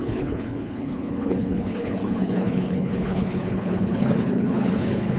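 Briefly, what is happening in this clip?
Steady engine drone that slowly grows louder.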